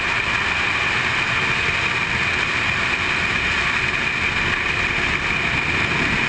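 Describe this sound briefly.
Sport motorcycle at track speed: steady wind rushing over the microphone, with the engine's note faintly rising and falling underneath as the rider works the throttle.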